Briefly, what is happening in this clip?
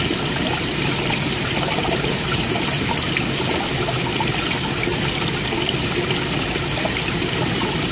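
Small mountain valley stream trickling and babbling over and between granite rocks, a steady continuous water sound.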